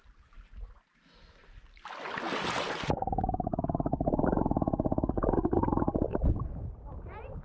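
Water splashing as the microphone plunges under the surface about two seconds in, then a sudden change to a muffled underwater rumble with dense crackling bubbles, churned by swim fins kicking, for about three and a half seconds before it surfaces again.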